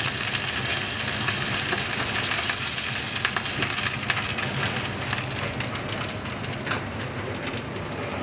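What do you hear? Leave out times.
Pigeon breast sizzling and crackling steadily in hot fat in a frying pan on a gas burner, with a few light clinks of a basting spoon against the pan.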